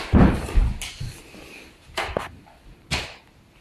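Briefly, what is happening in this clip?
Footsteps on a hard floor.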